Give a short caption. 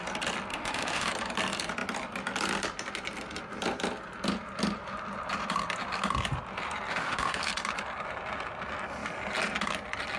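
Many marbles rolling and clattering through a Marble Genius plastic marble run: rattling down the clear tubes and whirling around the plastic funnel bowls, with a dense stream of clicks as they knock against each other and the track.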